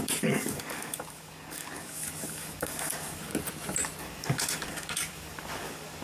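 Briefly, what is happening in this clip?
Screwdriver and small screws clicking and clinking as flat-head screws are taken out of the front plate of a Soviet avionics punch card reader: irregular taps and knocks.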